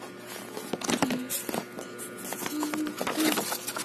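Paper rustling, with scattered taps and clicks, as the pages of a children's activity book are handled and turned.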